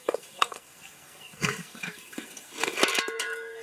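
Metal cooking pots knocking and clanking against each other in a few sharp strikes; near the end a cluster of clanks sets one pot ringing with a steady metallic tone.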